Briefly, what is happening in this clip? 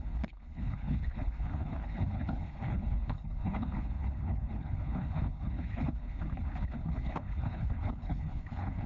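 Ocean whitewater rushing and splashing around a kayak paddling through surf, heard from a bow-mounted GoPro, with wind buffeting the microphone.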